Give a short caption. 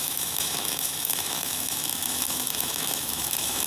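Stick-welding (SMAW) arc burning a coated electrode at about 125 amps.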